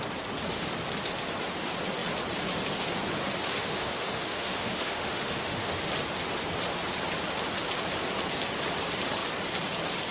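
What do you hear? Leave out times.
Steady rain: a dense, even hiss with scattered faint drop ticks.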